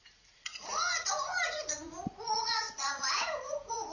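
A young girl's voice chattering, after a brief pause at the start, with a single short low knock about halfway through.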